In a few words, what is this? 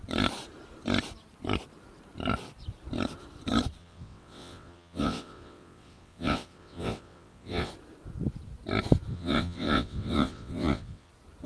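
pig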